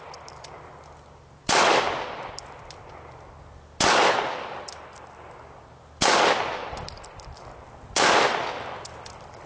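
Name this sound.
pistol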